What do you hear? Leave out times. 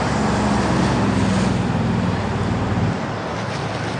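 Road traffic.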